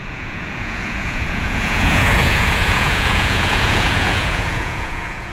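A rushing whoosh with a low rumble under it. It swells to its loudest about two seconds in and then slowly fades, like something passing by.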